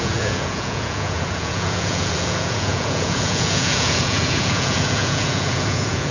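Norfolk Southern manifest freight train passing at speed: a steady low rumble and rushing noise of cars rolling on the rails.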